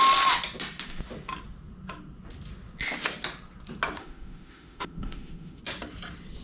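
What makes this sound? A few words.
electric ratchet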